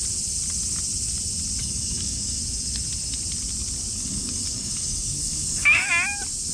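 Ginger tabby and white cat meowing once, a short meow with a wavering pitch about five and a half seconds in.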